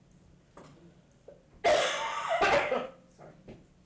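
A person coughing loudly, two harsh coughs in quick succession about two seconds in.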